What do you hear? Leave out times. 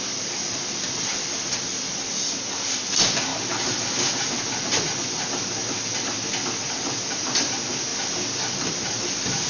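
Steady hiss of two camping-gas burners heating a two-cylinder Stirling engine.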